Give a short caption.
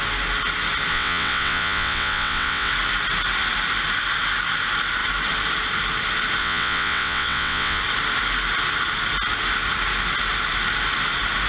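2002 Yamaha SX Viper 700 snowmobile's three-cylinder two-stroke engine running at trail speed.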